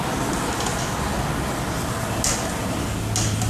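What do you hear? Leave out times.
Cloth duster wiping marker ink off a whiteboard: faint rubbing with a few light clicks.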